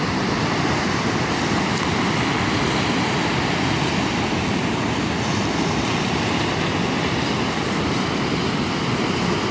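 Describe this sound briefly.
Steady rushing of breaking surf and wind on the microphone, an even noise with no break.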